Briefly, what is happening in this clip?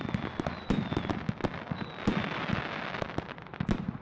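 Fireworks going off in rapid succession: sharp bangs one after another, many with a short, high, falling whistle.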